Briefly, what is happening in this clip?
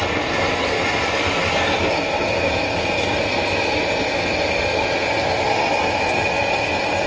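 Gas wok burner running at full heat under a new wok.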